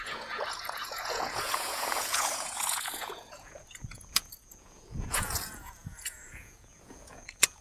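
Water splashing and sloshing for about three seconds as a fishing lure is pulled across the river surface, then a louder burst about five seconds in and scattered sharp clicks.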